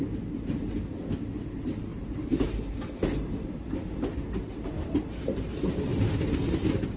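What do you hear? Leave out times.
Passenger train coaches running on the rails, heard from an open coach doorway.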